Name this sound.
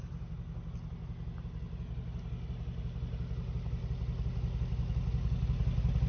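car engine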